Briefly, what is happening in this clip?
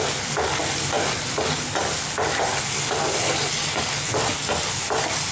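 Ground masala paste with spice powders sizzling steadily as it sautés in a non-stick pan.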